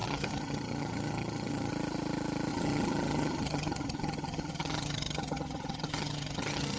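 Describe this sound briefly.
Flathead Briggs & Stratton single-cylinder minibike engine running on methanol through an open exhaust pipe, the rear wheel spinning free on a stand.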